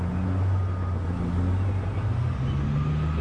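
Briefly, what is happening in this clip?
Caterpillar 777E haul truck's diesel engine running.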